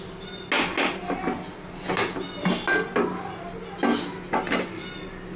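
Aluminium pressure cooker lid being unlocked, lifted off and set down: a series of sharp metal clanks and clinks, some ringing briefly, over the first five seconds.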